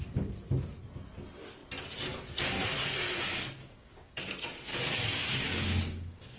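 Utility knife scoring the paper face of an upright drywall sheet: two long scratchy strokes, the first about two and a half seconds in and the second about four and a half seconds in, after some knocks and handling of the board.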